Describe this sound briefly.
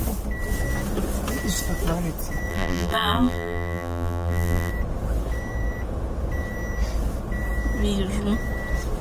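Car cabin sound while driving slowly over packed snow: a steady low engine and tyre rumble.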